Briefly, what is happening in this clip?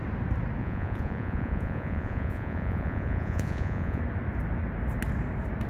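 Players' hands and forearms smacking a volleyball during a rally.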